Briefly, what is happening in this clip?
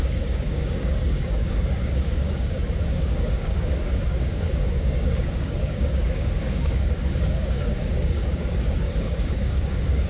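Waterfall water rushing: a loud, steady, deep rushing noise with no breaks.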